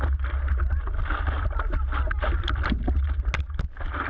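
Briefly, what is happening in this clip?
Water rushing and splashing around a moving surfboard, with wind rumbling on the microphone.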